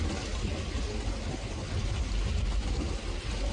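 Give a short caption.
Staten Island Ferry under way: a low, uneven rumble of the boat's engines and wind buffeting the microphone, with a steady rush of noise above it.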